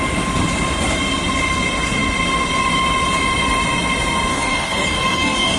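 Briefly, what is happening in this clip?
LNER Class 800 Azuma train running at the platform.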